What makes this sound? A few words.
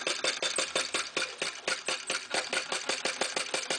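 model engine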